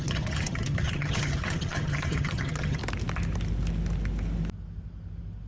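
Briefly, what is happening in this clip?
A crowd of golf spectators clapping after a tee shot.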